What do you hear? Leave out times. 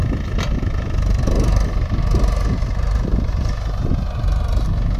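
Mahindra 575 DI tractor's four-cylinder diesel engine running steadily under load as it pulls a seed drill.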